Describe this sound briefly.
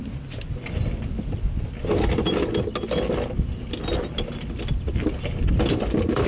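Close handling noises right by the microphone.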